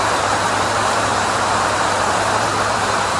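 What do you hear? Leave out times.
Steady rain falling, an even hiss with no letup, over a steady low hum.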